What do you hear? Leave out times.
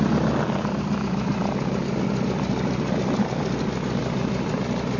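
North American T-6 Texan's nine-cylinder Pratt & Whitney R-1340 Wasp radial engine running steadily.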